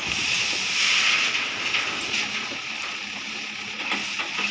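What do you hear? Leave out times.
Terex backhoe loader's diesel engine running and revving under hydraulic load as it scoops and lifts gravel ballast, the pitch rising and falling with each bucket move.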